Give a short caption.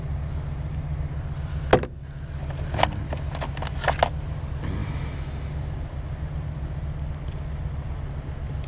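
Steady low engine rumble, as of an idling motor vehicle.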